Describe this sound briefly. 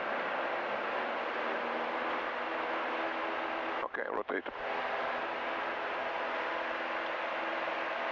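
Single-engine light aircraft's piston engine and propeller at full takeoff power during the takeoff roll and lift-off, heard inside the cockpit as a steady drone.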